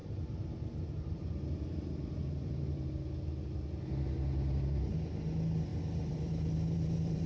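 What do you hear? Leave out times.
Mercedes-Benz Citaro O530 city bus's diesel engine and drivetrain heard from inside the passenger cabin, running under way with a low rumble.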